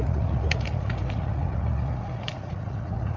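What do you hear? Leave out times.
A 4x4 SUV's engine running under load as the vehicle works its way out of boggy ground.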